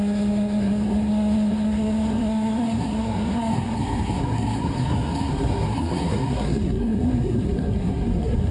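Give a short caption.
Lola Mk1 sports racer's engine heard from its open cockpit.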